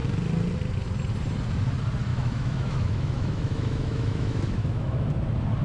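Motorcycle engines running close by in street traffic, a steady low drone with no breaks.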